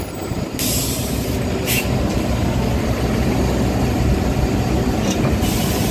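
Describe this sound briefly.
City transit bus engine running at close range, a steady low rumble, broken by several sharp hisses of compressed air.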